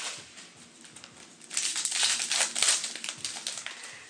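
Foil booster-pack wrapper crinkling as it is handled and torn open, loudest for about a second and a half in the middle.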